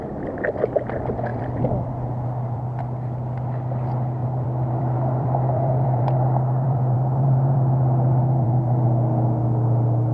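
A released fish splashes and slaps briefly in shallow water at the bank. From about one and a half seconds in comes a steady low hum with a few fainter overtones, from an unseen motor.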